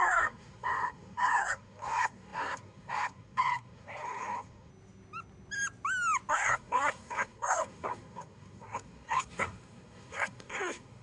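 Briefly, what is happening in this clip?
Very young puppy whimpering and crying in its sleep during a bad dream.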